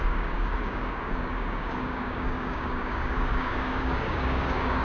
berlin, yorckstraße, underpass to schöneberg